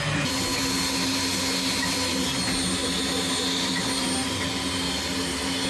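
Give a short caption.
TwoTrees SK1 CoreXY 3D printer running a print: a steady whir of its fans and motors.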